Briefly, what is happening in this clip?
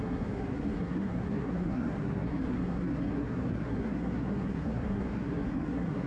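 R62A subway train standing at a station platform, its equipment humming steadily.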